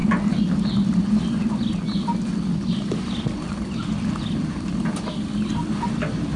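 Hens pecking grain off bare dirt: scattered light taps, with small high chirping calls over a steady low hum.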